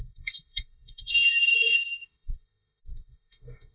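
Computer keyboard keystrokes: a scatter of light, irregular clicks. About a second in comes a short high tone lasting about a second, louder than the typing.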